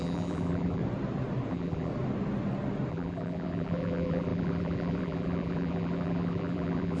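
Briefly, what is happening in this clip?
New York City subway trains in an underground station: a steady train noise with a constant low hum, and short high-pitched wheel squeals a few times.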